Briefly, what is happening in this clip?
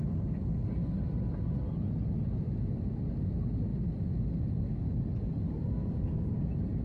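Steady, loud cabin noise inside an Airbus A321 airliner on descent: the low rumble of the jet engines and rushing air, heard from a window seat over the wing.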